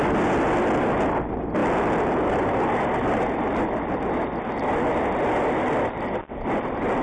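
Loud, steady rushing noise of a johnboat towed at speed over a snowy road behind a Polaris 1000 side-by-side: wind on the helmet camera and the hull sliding over snow, briefly dipping twice.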